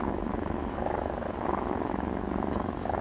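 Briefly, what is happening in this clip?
A cat purring steadily, with a continuous low rumble that swells and fades in a slow, regular rhythm.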